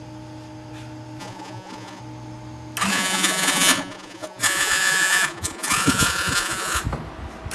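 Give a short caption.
A faint steady hum.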